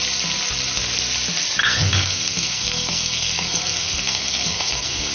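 Chopped onion sizzling steadily in hot oil in a stainless-steel kadhai, just added to the cumin-and-bay-leaf tempering, with a brief metallic clink a little under two seconds in.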